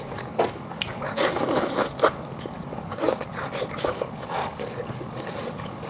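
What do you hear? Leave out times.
Close-miked eating: a cooked sheep's head pulled apart with plastic-gloved hands and the meat chewed, a string of irregular wet smacks and crackling clicks.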